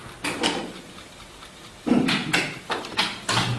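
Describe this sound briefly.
Quick, irregular clacks of wooden chess pieces being set down on the board and the button of a mechanical two-dial chess clock being struck in a blitz game.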